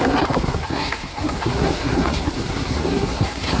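Wind buffeting the camera microphone, an uneven low noise, with faint voices of people in the background.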